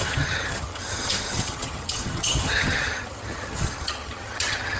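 Ratchet and socket clicking and clinking on the camshaft bearing-cap bolts of a Toyota 2JZ-GE cylinder head as they are loosened: a handful of sharp, irregular metal clicks, the loudest at the very start.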